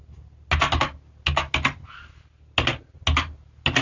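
Computer keyboard being typed on in small irregular clusters of two or three keystrokes, with short pauses between them.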